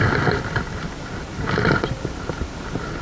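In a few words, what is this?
water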